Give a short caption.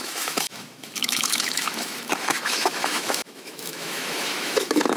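Water poured into a Barocook self-heating lunchbox onto its flameless heating pad to start it, with plastic container handling and several sharp clicks.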